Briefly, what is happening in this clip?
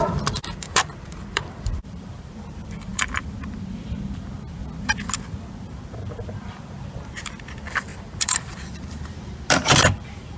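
Scattered short plastic clicks and taps as a cassette tape is taken from its case and handled.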